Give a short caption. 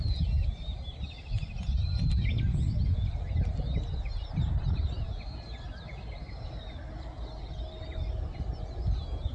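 Gusts of wind buffeting the microphone.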